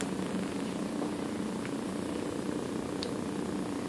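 Steady low room hum with a faint pitched drone, broken by a few faint ticks.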